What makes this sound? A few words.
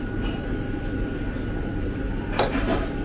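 cup and saucer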